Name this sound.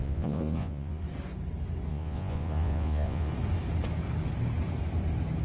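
press cage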